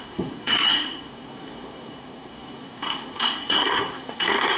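A rolling pin with wooden handles rolling out pie crust dough on a pastry cloth over a wooden board. A sharp knock with a short ring comes about a second in, then after a pause four quick rolling strokes from about three seconds in.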